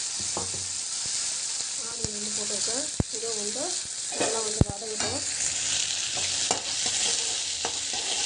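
Chopped onions frying in hot oil in a pan, a steady sizzle broken by a few sharp clicks.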